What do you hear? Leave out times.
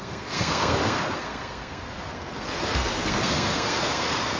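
Small surf waves breaking and washing up a sandy beach.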